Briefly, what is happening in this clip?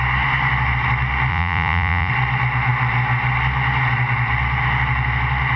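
Electric motors and propellers of a MikroKopter QuadroXL quadcopter, heard up close from its onboard GoPro: a steady, unbroken buzzing hum with a high whine.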